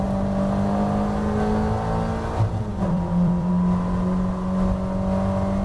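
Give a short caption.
Caterham Roadsport race car's four-cylinder engine, heard from on board while pulling hard through the gears.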